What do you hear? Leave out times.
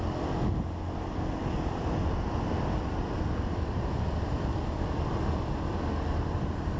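Motorcycle riding at road speed: heavy wind rush over the microphone, with the engine running underneath.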